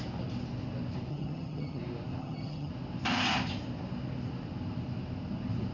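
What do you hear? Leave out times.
Steady low hum inside an electric train car.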